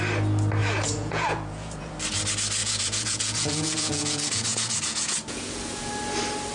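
Sandpaper rubbed rapidly back and forth over a hand-carved wooden axe handle, a quick run of scratchy strokes for about three seconds in the middle that then stops.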